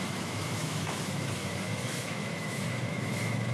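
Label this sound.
vehicle engine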